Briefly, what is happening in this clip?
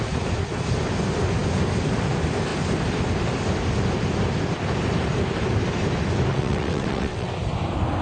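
New York City subway train of R46 cars rolling slowly past, a steady low rumble mixed with wind noise on the microphone.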